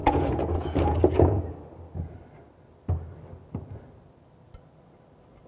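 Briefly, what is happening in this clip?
Clinks, knocks and rattling of hand tools and fittings as a ceramic wash basin is fitted to the wall, in two busy stretches with a short lull between them.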